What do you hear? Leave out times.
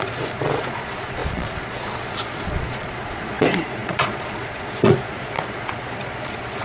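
Paper and cardstock pages of a handmade junk journal rustling and rubbing as they are flipped and smoothed down by hand, with scattered sharp taps and clicks from the card and book boards being handled.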